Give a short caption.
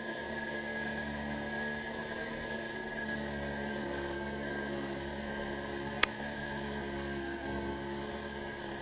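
Sport motorcycle engine idling steadily.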